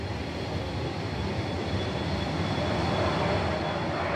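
Jet aircraft engine noise growing steadily louder as a carrier fighter comes in on its landing approach, with a thin steady high whine above it.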